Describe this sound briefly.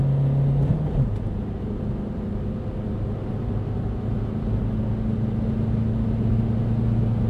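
Peugeot 301's 1.6 HDi four-cylinder turbodiesel accelerating hard from a standstill through the gears of its manual gearbox, heard from inside the cabin.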